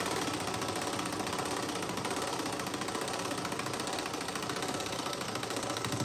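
Impact wrench hammering continuously, driving the screw of a BeadBuster XB-450 bead breaker to force its shoe down and break the bead of an ATV tire. The hammering cuts off abruptly at the end.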